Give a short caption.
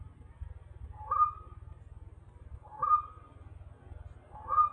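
White-breasted waterhen calling.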